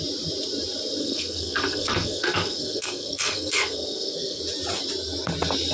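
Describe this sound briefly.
Metal spoon stirring noodles and vegetables in a steel kadhai, with irregular clinks and scrapes of spoon against the pan.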